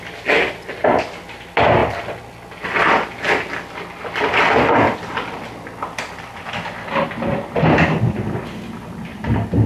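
Handling noises: plastic meat packaging rustling and being cut open, and a rack of pork ribs being pulled out and bumped against a plastic tub. The sound comes as a string of short, irregular rustles and knocks, the loudest about one and a half seconds in and again about seven and a half seconds in.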